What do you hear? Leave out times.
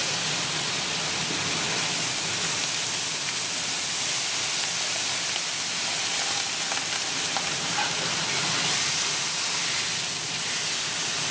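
Thin-sliced marinated steak sizzling steadily on a hot flat-top griddle, a dense hiss.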